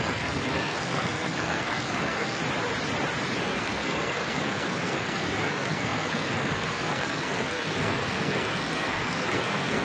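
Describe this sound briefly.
BM-21 Grad multiple rocket launcher firing a salvo: a steady, loud rushing noise with no separate bangs standing out.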